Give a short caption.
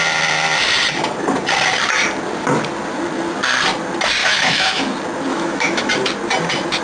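Inline pneumatic wrench running on a bolt that it can't get moving.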